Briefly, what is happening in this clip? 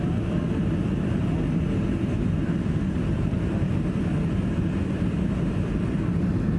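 Steady jet engine and airflow roar heard inside the cabin of a Boeing 707, descending on approach with its flaps extended.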